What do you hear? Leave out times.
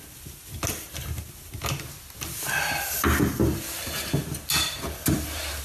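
Hand tool working at a screw on a PVC and steel tape-measure antenna element.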